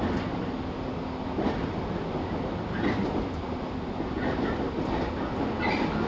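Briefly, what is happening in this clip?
115 series 1000 subseries electric train (KuMoHa 115-1005) running, heard from inside the car.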